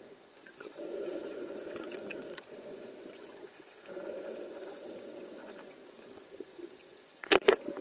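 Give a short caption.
Underwater recording with dolphins whistling.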